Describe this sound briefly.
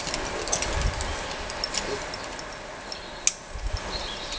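Scattered light clicks and metallic clinks of climbing hardware.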